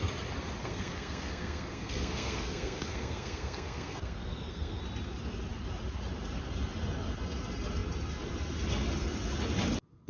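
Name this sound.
dog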